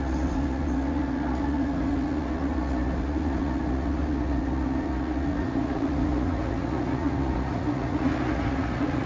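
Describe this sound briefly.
Tatra T6A2 tram running, heard from inside the car.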